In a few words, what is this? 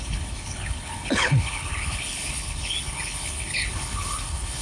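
cough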